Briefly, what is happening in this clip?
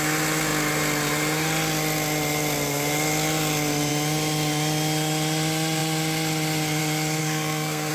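Stihl MS880 chainsaw, a large single-cylinder two-stroke with a 64-inch bar and skip chain, running flat out under load as it rips a wide oak slab in a chainsaw mill.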